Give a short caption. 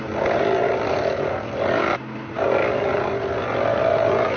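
A power tool working wood, in a run of short stretches that start and stop abruptly.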